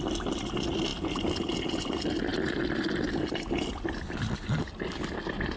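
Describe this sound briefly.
Peanut oil bubbling and sizzling around a whole duck deep-frying in a pot, a steady dense crackle of small pops.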